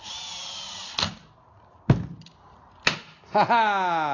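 Makita cordless drill/driver running for about a second as it drives a screw into a hinge, followed by two sharp knocks of the tool and wood on the bench. Near the end comes a loud, drawn-out tone that falls in pitch.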